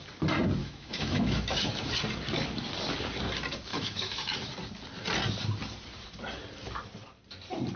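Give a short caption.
A litter of puppies scuffling, snuffling and grunting as they jostle in straw.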